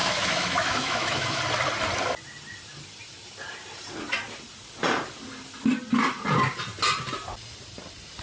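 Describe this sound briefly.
A metal pot is set down with a clunk.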